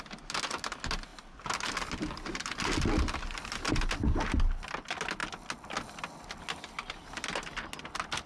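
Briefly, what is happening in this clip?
Old window tint film crackling and ticking as it is peeled off the glass after steaming, a dense run of small irregular clicks as the film and its adhesive let go.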